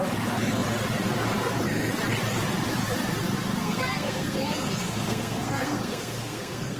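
Outdoor background of people's voices talking indistinctly over a steady low rumble of traffic-like noise.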